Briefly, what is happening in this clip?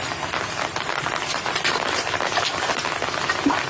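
Hands and bare legs working through shallow muddy water: a dense, continuous patter of small splashes and wet squelches as the mud is groped for fish.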